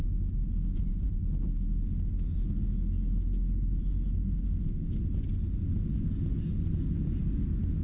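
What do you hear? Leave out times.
Steady low rumble of a van driving, heard from inside the cab: engine, tyre and wind noise at an even level.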